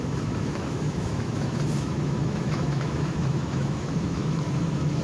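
Steady low hum and rumble of supermarket background noise in the produce aisle, with a brief voice near the end.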